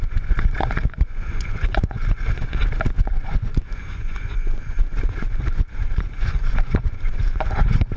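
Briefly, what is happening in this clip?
Canyon Torque FRX downhill mountain bike descending a rough dirt trail at speed: heavy wind rumble on the camera's microphone, tyres on dirt and the bike clattering with many sharp knocks over bumps.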